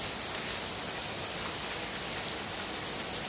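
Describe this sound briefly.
Heavy downpour: dense rain falling steadily on bare earth, puddles and foliage.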